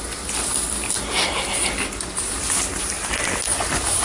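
Pug puppies shuffling and scratching about, a soft patter of small paws with light rustling and a couple of sharp clicks about three seconds in.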